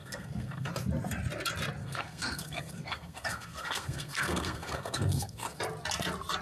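Dogs close by, panting and moving about, with many irregular short rustling clicks.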